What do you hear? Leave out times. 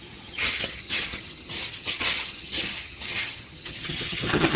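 Forest insects buzzing in a steady high whine.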